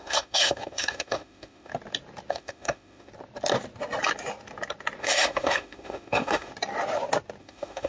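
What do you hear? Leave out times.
Cardboard box and clear plastic packaging tray being handled and opened by hand: irregular clicks, scrapes and crinkles.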